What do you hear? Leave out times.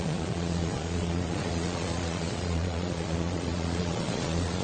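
Steady low drone of a boat's engine under the rush of water along the hull and wind buffeting the microphone.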